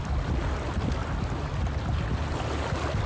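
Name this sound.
waves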